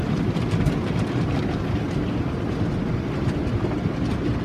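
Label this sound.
car wash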